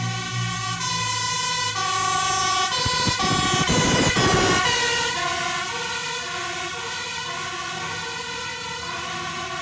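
Two-tone siren of a fire service aerial ladder truck, switching back and forth between a high and a low note. It grows loudest, with the truck's engine and road noise, as the truck passes about three to five seconds in, then drops in pitch as it drives away.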